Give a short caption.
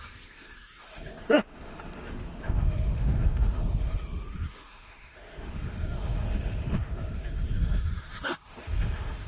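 Wind rumbling over the microphone in gusts as a bicycle rides along a rough gravel track, with a few sharp knocks as the bike jolts over bumps.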